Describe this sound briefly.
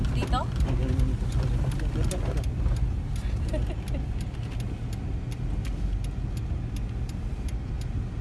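In-cabin running noise of a first-generation Honda CR-V (RD1) driving on snowy roads.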